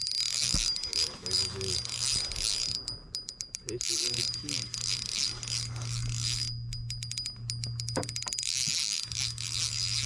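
Fishing reel being cranked while reeling in a hooked fish, a whirring hiss broken by runs of rapid clicking.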